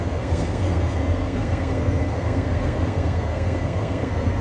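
Steady low hum with an even hiss, and a faint rustle of paper towel about half a second in.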